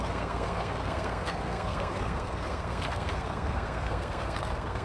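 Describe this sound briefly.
Steady shoreline ambience: lough water lapping against rocks, with a low rumble of wind.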